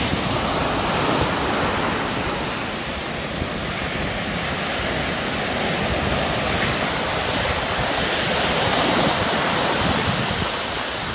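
Ocean surf breaking and washing up a sandy beach in a steady wash of noise that swells and eases, with wind blowing across the microphone.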